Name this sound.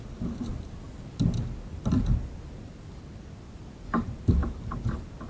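fishing tackle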